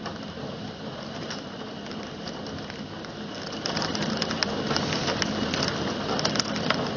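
Heavy rain falling: a steady hiss dotted with many small drop impacts, growing louder about three and a half seconds in.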